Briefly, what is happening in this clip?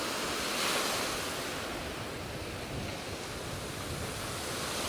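Black Sea surf breaking on a pebble beach in choppy, storm-stirred water.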